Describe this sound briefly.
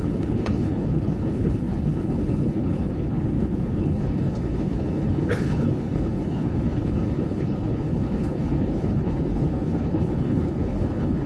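Jet airliner cabin noise in flight: a steady low rush of engine and airflow noise heard inside the cabin, with a few faint clicks.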